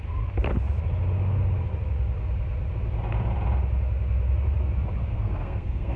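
A 1964 Ford F100 pickup's engine running with a steady low rumble, heard from inside the cab as the truck drives slowly. There is a single sharp knock about half a second in.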